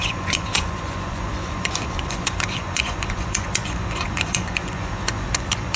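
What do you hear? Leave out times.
Light clicks and scrapes of metal and glass as a wristwatch case is handled and its display caseback is opened.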